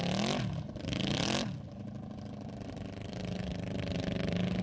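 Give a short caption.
Homemade quad bike with a Yamaha YZF1000R Thunderace inline-four engine, revving hard in repeated bursts as it is ridden across loose dirt. The pitch climbs and falls again and again, with several loud sharp peaks. The rear wheels spin in the dirt under the power.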